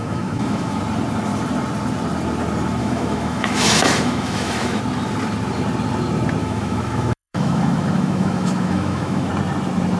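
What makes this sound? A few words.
hum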